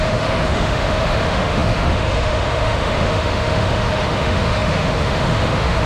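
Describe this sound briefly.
John Deere X9 1100 combine harvester working in corn.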